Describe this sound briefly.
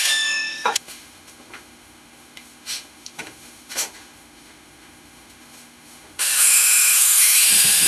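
A few sharp clicks as sheet steel is center-punched.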